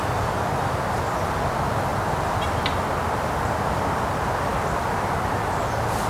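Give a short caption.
Steady outdoor background noise, even and without any beat.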